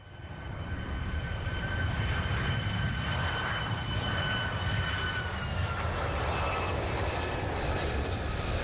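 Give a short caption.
Jet engines of a Boeing 757 airliner on final approach with gear down. The noise fades in.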